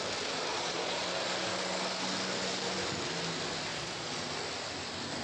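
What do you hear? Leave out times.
HO-scale model passenger train running along the track, a steady mechanical whir and rattle.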